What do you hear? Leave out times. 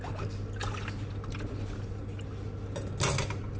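Water splashing and dripping in a bowl as raw chicken pieces are handled and scraped with a meat cleaver: a few short wet splashes.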